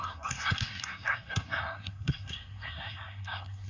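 A volleyball struck by hands and forearms during a rally: several sharp smacks, the loudest a little over two seconds in, with players' voices calling.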